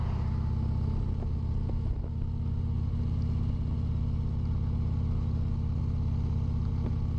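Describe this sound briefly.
Harley-Davidson V-twin touring motorcycle cruising steadily at road speed, its engine note mixed with wind rush. An oncoming truck passes in the first moment, with a brief falling tone as it goes by.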